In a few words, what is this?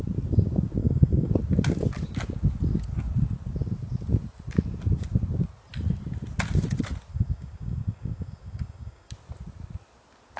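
wind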